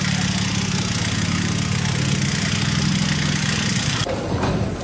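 An engine idling close by, a steady low drone under a loud hiss, cutting off abruptly about four seconds in.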